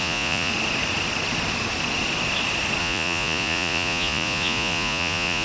TaoMi Li., 桃米里 Puli Township - Early morning
Bird calls, Insect sounds, Early morning, Crowing sounds
Zoom H2n MS+XY
Puli Township, 桃米巷11-3號, April 2015